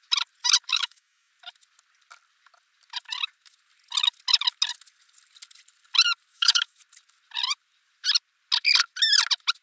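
Short, high, squeaky calls from a small animal, coming in quick irregular clusters, some of them wavering in pitch.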